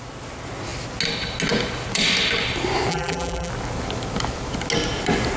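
Sharp metallic clicks and taps as a stainless steel gas strut's end is pushed and snapped onto the ball stud of a billet aluminum hood hinge: three clicks in the first half, then a couple more near the end.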